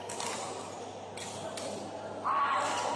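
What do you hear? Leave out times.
Badminton rally in a large echoing hall: sharp racket strikes on the shuttlecock and players' footsteps on the court, coming irregularly throughout. Underneath are voices talking.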